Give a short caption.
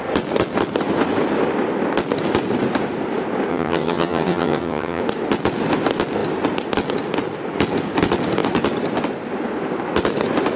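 Aerial fireworks display.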